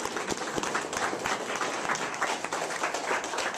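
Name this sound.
applause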